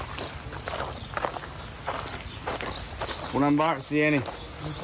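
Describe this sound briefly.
Voices talking in short stretches, in Albanian, with footsteps and a steady outdoor background between the phrases.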